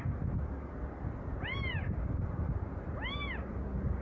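A kitten trapped in a pipe meowing three times, about a second and a half apart, each call short and rising then falling in pitch. Low knocking and rustling run underneath.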